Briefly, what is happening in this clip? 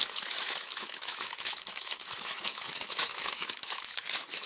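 Plastic snack wrapper crinkling and crackling under the fingers as it is squeezed and torn open.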